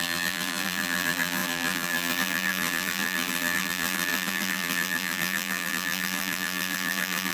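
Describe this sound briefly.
Electric drill running a 2-1/8-inch hole saw that is cutting through the steel where the shock mounted: a steady motor whine with the teeth grinding on metal.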